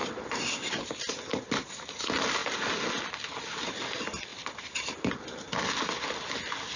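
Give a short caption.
Blocks of gym chalk coated in glitter and coloured powder crushed and crumbled by hand: dry crunching and crackling throughout, with many sharp snaps as pieces break off.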